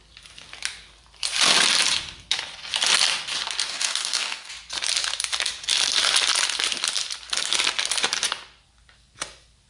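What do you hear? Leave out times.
Plastic soap wrappers being crinkled and torn open by hand, in irregular bursts with short pauses between.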